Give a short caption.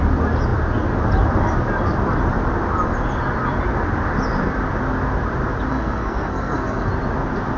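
Garden birds chirping: short high calls scattered through, faint over a steady hiss and low rumble.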